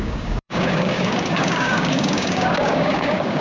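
Street ambience while riding slowly through a crowd of pedestrians: passers-by talking and a steady background hum, with one sharp click just before the middle. The sound drops out briefly just under half a second in.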